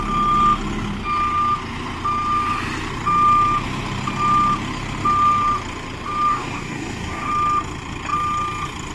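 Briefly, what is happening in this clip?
Mahindra SX backhoe loader's diesel engine running under load as it pushes soil.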